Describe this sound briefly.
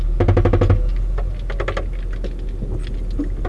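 Metallic clatter and sharp clicks of a belt of linked 40 mm grenades being handled and loaded into an MK-19 automatic grenade launcher, over the steady hum of the armoured vehicle's idling engine.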